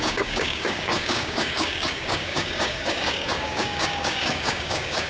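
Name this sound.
cricket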